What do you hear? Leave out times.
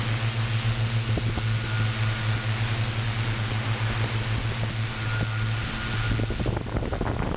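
Quadcopter drone's electric motors and propellers humming steadily, heard close from the onboard camera.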